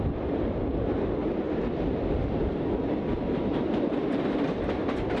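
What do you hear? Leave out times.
1920s CPH 'Tin Hare' diesel railmotor running along the track, a steady rumble of engine and wheels with occasional clicks over rail joints.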